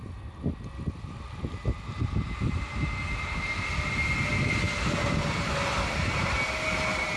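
TPF Stadler FLIRT electric multiple unit passing close at speed: the rush of wheels on rail and air grows louder, with a steady high whine above it. The sound then falls away quickly near the end as the train goes by.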